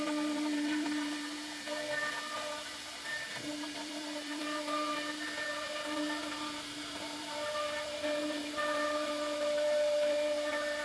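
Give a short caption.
CNC router spindle cutting wood with a profiling bit.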